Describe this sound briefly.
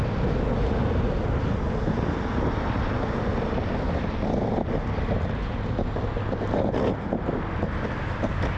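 Wind rushing over the microphone of a rider on a moving electric skateboard, with a steady rumble of wheels and traffic beneath it.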